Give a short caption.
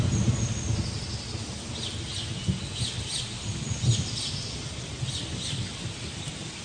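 Forest birds chirping and calling over and over, many short high notes overlapping.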